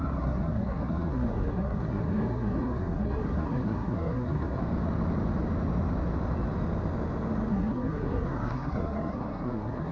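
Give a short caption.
Heavy truck driving, heard from inside its cab: a steady diesel engine drone with road noise.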